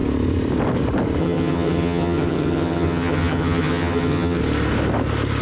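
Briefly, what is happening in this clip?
Motorcycle engine running at fairly steady revs while riding a rough dirt track, with scattered rattles and knocks from the bike over the uneven ground.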